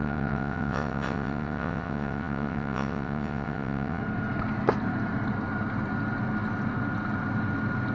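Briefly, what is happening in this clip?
Breaded chicken pieces frying in hot oil in a pan, a steady sizzle, with a few sharp clicks of a metal fork against the pan.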